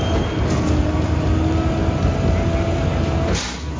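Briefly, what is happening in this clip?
Concrete mixer truck's diesel engine running as the truck rolls slowly forward.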